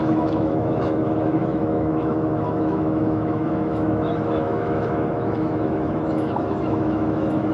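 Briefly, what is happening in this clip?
A steady engine drone holding one even pitch throughout.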